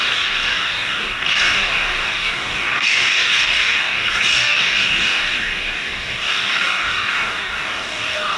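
Hockey skate blades scraping and carving on the ice, with sudden, harder scrapes about one, two and a half and four seconds in that trail off.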